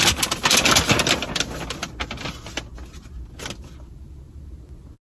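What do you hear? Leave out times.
A quick, irregular run of clicks and knocks over a low hum, thinning out and dying away.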